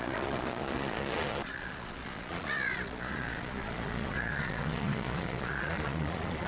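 A crow cawing repeatedly, short harsh calls coming about every half second to second from around two seconds in, over steady outdoor background noise that drops suddenly about a second in.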